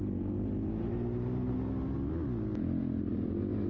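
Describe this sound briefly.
250 cc dirt bike engine under way at speed. Its pitch rises and falls over and over as the throttle is opened and closed.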